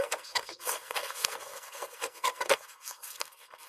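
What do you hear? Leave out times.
Rustling and scraping of clothing and handling noise close to the microphone, with irregular small clicks.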